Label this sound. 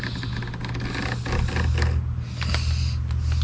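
box cutter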